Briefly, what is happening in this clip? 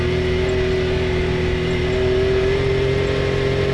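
Can-Am Maverick X3 side-by-side with a turbocharged three-cylinder engine, running under load on a gravel trail.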